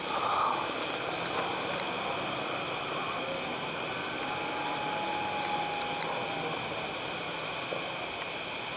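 Crickets chirring in a steady, high-pitched chorus, with a faint long drawn-out tone about halfway through and another near the end.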